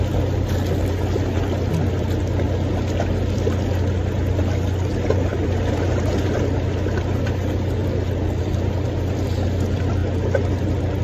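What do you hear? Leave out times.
Steady rushing of a fast-flowing river's current.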